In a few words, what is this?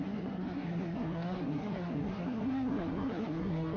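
hydroplane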